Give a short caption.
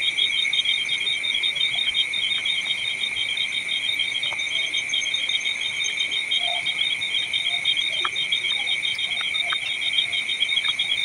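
Crickets chirping in a steady, rapid pulsing trill.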